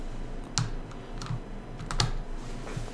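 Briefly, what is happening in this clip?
A few light clicks and taps of a stylus on a tablet screen.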